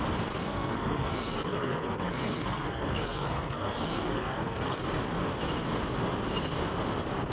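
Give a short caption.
Crickets chirring.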